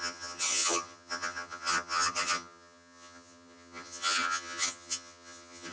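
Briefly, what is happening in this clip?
Irregular metal clicks, taps and rattles from handling and screwing together aluminium extrusion parts as a C-beam Z-axis actuator is fitted to a CNC gantry.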